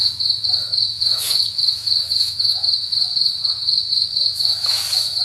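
A cricket trilling steadily in a high, fast-pulsing tone, over a faint low hum.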